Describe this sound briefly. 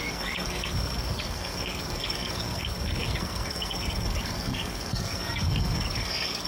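An insect trilling steadily at a high pitch, with many short, high chirps scattered through it and a few soft low rumbles.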